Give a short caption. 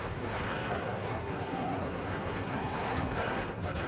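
Freight covered hopper cars rolling slowly along street-running track, their steel wheels squealing shrilly against the rail, with a few knocks from the wheels and couplers.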